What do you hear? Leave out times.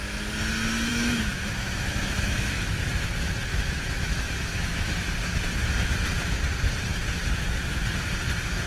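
Kawasaki Zephyr 750's air-cooled inline-four engine, heard from the rider's seat, rising and falling in pitch as the throttle is opened and closed through the bends, with a long steady stretch on light throttle.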